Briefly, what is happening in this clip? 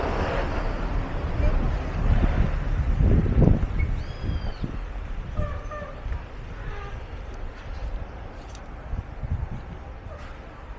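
Wind rumbling on the microphone during an outdoor street walk.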